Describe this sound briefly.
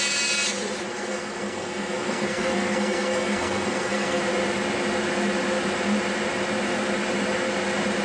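Bandsaw with a wide blade ripping a long straight cut through a thick block of wood: a steady motor hum under the loud hiss of the blade in the wood.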